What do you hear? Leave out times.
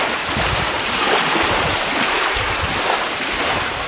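Small lake waves breaking and washing onto a gravel shore.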